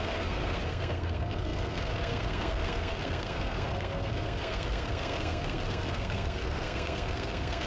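Heavy rain drumming on a car's roof and windscreen, heard from inside the cabin, over a steady low rumble of the car driving on a flooded road.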